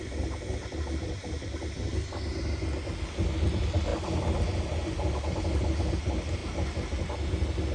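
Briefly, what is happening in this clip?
Bambu Lab A1 3D printer running a print: a steady hissing whir with a low hum underneath.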